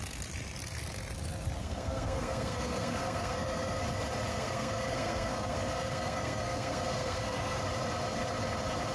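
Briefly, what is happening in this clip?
Rule 500 GPH electric bilge pump running and pumping water overboard.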